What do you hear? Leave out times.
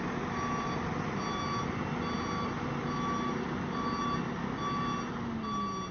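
Heavy truck's reversing alarm beeping in a steady rapid train, over the diesel engine of a prime mover hauling a low-bed trailer.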